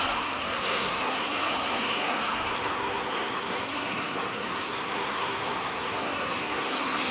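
Leadfeather SkyCart, a small electric RC quadcopter, flying, its propellers giving a steady whine whose pitch rises and falls as the motor speeds change.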